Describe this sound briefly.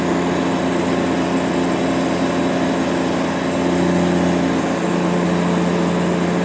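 Tractor engine running steadily to drive a Kaweco vacuum tanker's pump while the tanker sucks slurry up through a crane-mounted suction hose.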